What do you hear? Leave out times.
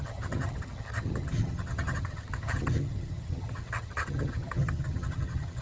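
A pen handwriting Chinese characters on a sheet of paper: a steady run of short scratching strokes.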